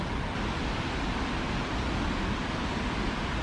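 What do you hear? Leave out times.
Big Almaty River water rushing down its concrete channel and over stepped weirs: a steady, even rush of white water.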